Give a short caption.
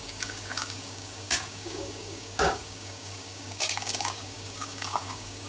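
Eggs being cracked against the rim of a ceramic bowl.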